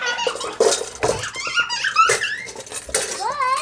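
Stainless steel mixing bowls clanking against each other and the floor as they are pulled out of a cabinet and set down, several separate knocks, with a young child's high squealing voice in between.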